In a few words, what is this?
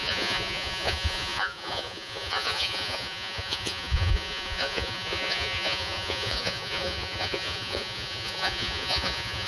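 ladle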